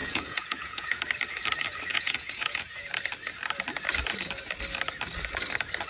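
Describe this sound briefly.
Fishing reel being cranked to bring in a hooked fish after a bite.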